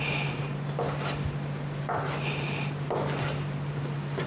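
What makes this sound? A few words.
bread dough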